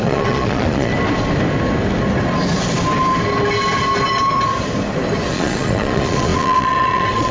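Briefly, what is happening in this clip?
Manx Electric Railway tramcar and trailers running, wheels rumbling and clattering on the track.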